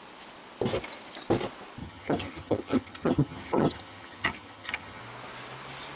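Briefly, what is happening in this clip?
Irregular knocks and clicks as a rusty, unrestored Millers Falls No. 118 breast drill is handled and set down on a wooden workbench.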